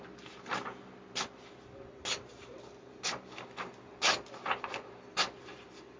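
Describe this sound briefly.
A sharp sword blade slicing through a hand-held sheet of paper.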